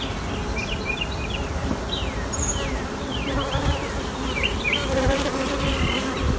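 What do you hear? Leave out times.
Honey bees buzzing on an opened brood frame: a steady hum.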